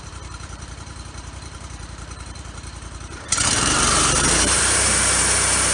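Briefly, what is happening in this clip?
Gas engine of a homebuilt bandsaw sawmill running at idle just after starting.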